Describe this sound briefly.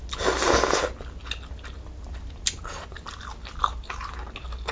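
Close-miked eating sounds: mouthfuls of budae jjigae (noodles, sausage and meatball in broth) being chewed, with small clicks of chopsticks and a wooden spoon.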